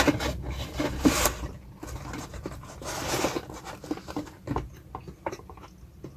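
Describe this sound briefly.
Close-up eating sounds: chewing a sandwich.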